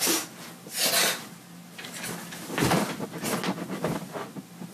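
A person breathing out hard in two short bursts while swinging at a bug, then a thud about three seconds in, followed by lighter knocks and rustling.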